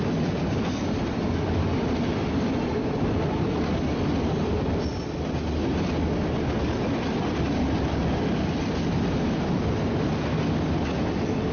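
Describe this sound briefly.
Empty autorack freight cars of a CSX train rolling past close by: a steady, loud rumble and rattle of steel wheels on rail.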